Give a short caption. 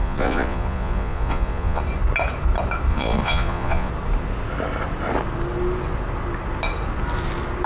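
Wooden spoon scraping and tapping inside a clear food container as the last of the soup is scooped out and eaten, with scattered clicks and scrapes.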